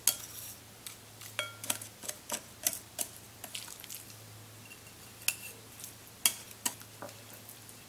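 Chopsticks tapping and scraping against a ceramic bowl in irregular clicks, some with a short ringing note, as seasoning is worked over a salmon fillet. A low steady hum runs underneath.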